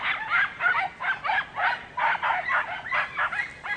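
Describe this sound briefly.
Several Andalusian podencos giving tongue in rapid, high-pitched yelping barks as they follow a rabbit's scent through thick cover.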